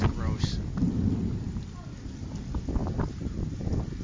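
Thunder rumbling overhead in a rainstorm, with rain falling on wet stone paving.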